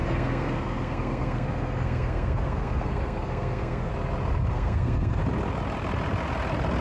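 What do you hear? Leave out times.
Kalmar DCD 200-12 LB forklift's turbocharged diesel engine idling steadily.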